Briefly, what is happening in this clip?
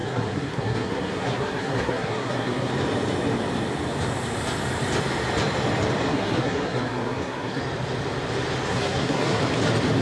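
Fully loaded log freight train passing close by: a steady rumble of wagon wheels on the rails.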